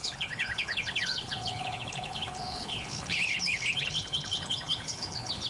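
Several songbirds chirping and trilling in quick runs of short repeated notes, with a faint steady tone underneath from about one and a half seconds in. The sound cuts off abruptly just before the end.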